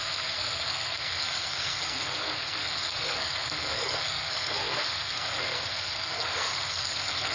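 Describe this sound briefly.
Chopped vegetables (tomato, carrot, onion, scallion and thyme) sizzling steadily in an aluminium pot on the stove, with a few faint crackles.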